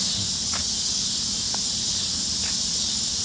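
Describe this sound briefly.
Steady, even high-pitched chorus of insects droning in the trees, with a few faint footsteps on a paved path.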